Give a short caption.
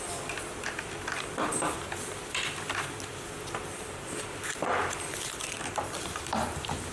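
Scattered clicks and knocks from handling an electric skateboard's rear truck with its hub motors and their plug-in cables on a wooden workbench.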